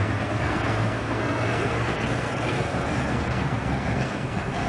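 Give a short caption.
Trams running along street tracks among city traffic: a steady rumble of steel wheels on rail mixed with passing cars.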